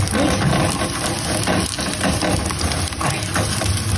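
A wooden spoon stirs chopped green garlic in a frying pan of olive oil, in repeated scraping strokes over the sizzle of gentle frying as the garlic softens. A steady low hum runs underneath.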